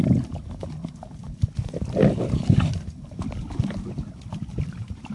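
Muffled underwater noise from a camera moving through seawater: a low rumble with irregular knocks and clicks, and a louder rush of noise about one and a half to two and a half seconds in.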